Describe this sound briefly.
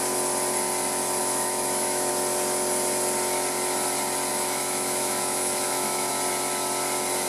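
Air compressor running steadily while a drywall texture hopper gun sprays, its air hissing high.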